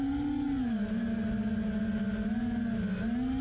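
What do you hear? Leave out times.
FPV quadcopter's motors and propellers whining, the pitch rising and falling continuously as the throttle changes.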